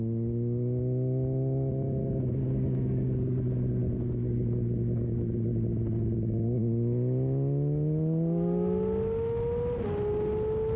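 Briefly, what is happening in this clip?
2005 Honda CBR600RR's inline-four engine, heard from a camera on the bike.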